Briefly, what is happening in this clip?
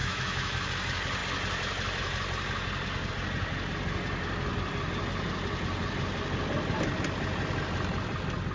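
A 1999 Ford F-350 Super Duty's 7.3 L Power Stroke V8 turbodiesel idling steadily.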